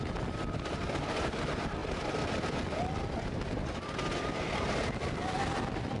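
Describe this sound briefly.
Wind buffeting the microphone over the steady rumble of a wooden roller coaster train running along its track, with faint wavering high tones over the top.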